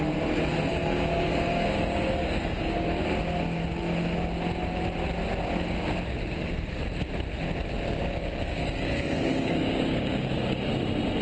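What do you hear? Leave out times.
Turbocharged flat-four engine of a Subaru Forester XT, heard from inside the cabin while driving at speed, running steadily over road rumble.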